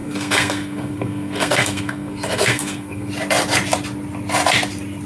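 Knife cutting through a bell pepper on a wooden chopping board: six short, crisp cuts, roughly one a second, with two close together near the middle. A faint steady hum sits underneath.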